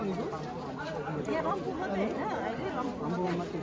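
Speech only: people talking in conversation, with more chatter from the gathered crowd around them.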